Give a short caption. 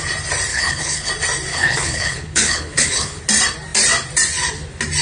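A spoon or spatula stirring in a metal cooking pan, scraping and clinking against its sides.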